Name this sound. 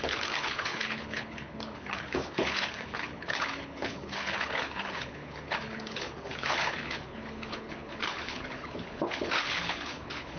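spray can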